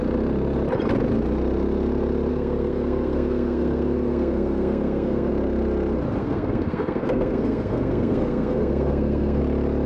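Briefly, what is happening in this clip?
Predator 212cc single-cylinder go kart engine running under way, its revs rising and falling as the kart is driven.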